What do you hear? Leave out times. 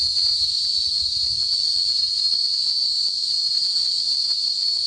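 Chorus of cicadas singing in one loud, unbroken, high-pitched drone.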